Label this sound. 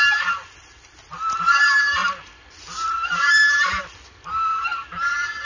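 animal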